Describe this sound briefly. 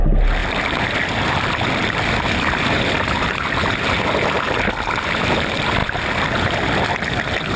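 Underwater recording under a boat: a low steady hum from the boat's engine carried through the water, with a few faint short rising sounds.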